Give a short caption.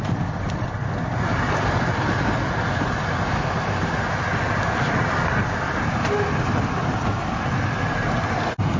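A vehicle engine running, its pitch shifting up and down.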